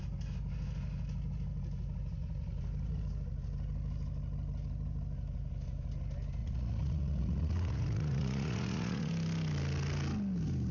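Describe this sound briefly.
Off-road trial vehicle's engine revving up and down repeatedly.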